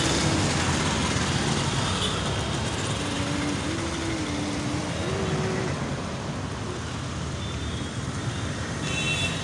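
Street traffic noise: motorbikes and scooters running past with a steady engine rumble. A faint tune of a few held notes sounds in the middle, and short high tones come near the end.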